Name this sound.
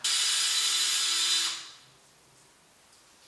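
power drill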